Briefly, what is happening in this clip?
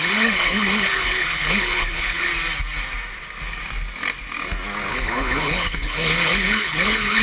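Dirt bike engine heard from a camera mounted on the bike, revving up and dropping back over and over as the rider opens and closes the throttle and shifts gears, with wind rushing over the microphone.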